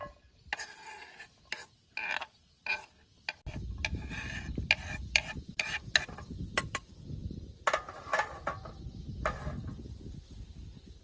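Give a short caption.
Kitchen knife chopping vegetables on a wooden cutting board: an uneven run of sharp knocks.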